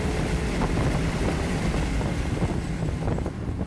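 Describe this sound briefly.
2019 Mazda MX-5 Miata's 2.0-litre four-cylinder engine at track pace, heard from inside the car under heavy wind and road noise.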